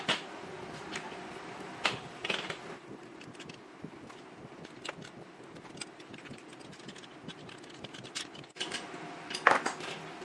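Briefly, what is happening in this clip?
Metal parts clinking and knocking a few times as a small engine and steel brackets are handled and fitted into a steel frame, over a steady background hum.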